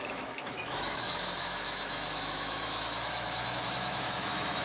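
Old Ford water truck's engine running steadily, heard from inside the cab. From about a second in, a steady high whine sits over the engine sound.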